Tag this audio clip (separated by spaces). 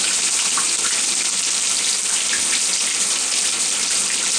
bath bathroom Shower sink water